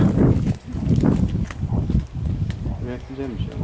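Indistinct talk by nearby voices, with scattered short knocks and rustles.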